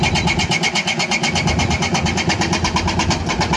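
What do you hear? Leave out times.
Hydraulic breaker on a Volvo EC240B LC excavator hammering broken rubble in rapid, steady blows, with the excavator's diesel engine running beneath.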